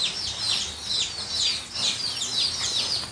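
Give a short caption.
Many small birds chirping at once: a dense, unbroken chorus of quick, high, downward-sweeping cheeps.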